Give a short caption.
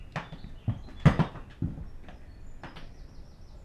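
A few knocks and footfalls.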